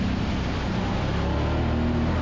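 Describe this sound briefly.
ATV engine running steadily under way, its pitch wavering slightly.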